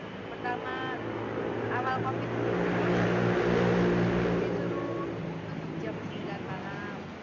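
A motor vehicle passing close by: its engine hum and road noise swell to a peak about three to four seconds in, then fade away.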